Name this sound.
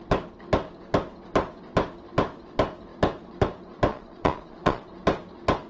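power hammer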